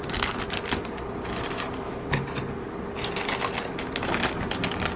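Clear plastic packaging bag crinkling and crackling as it is handled, in two spells of quick clicky rustles, the second starting about three seconds in.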